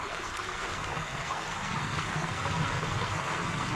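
Small creek running and trickling steadily over shallows.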